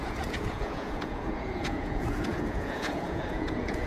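Feral pigeon cooing, with regular footsteps on stone steps.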